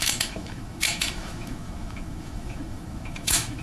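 Sharp metal clicks of a handgun being handled and checked: two quick clicks at the start, two more about a second in, then a louder single click near the end.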